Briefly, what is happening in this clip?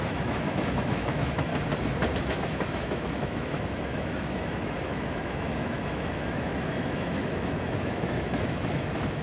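Freight train of CSX open-top hopper cars rolling past at close range: a loud, steady rumble and clatter of steel wheels on the rails.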